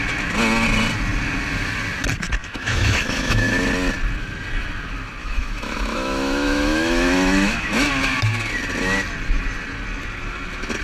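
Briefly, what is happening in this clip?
Dirt bike engine revving up and down as it rides a rough muddy trail, with clattering knocks.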